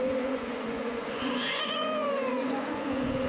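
A domestic cat making a low, drawn-out moaning call, with a higher yowl that slides down in pitch about a second in. This is the warning vocalising of an irritated cat that does not want to be picked up.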